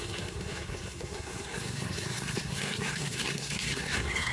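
Coconut milk pouring in a steady stream from a plastic bag into a pot of cooking glutinous rice and mung beans, splashing onto the thick mixture. A thin high tone sets in near the end.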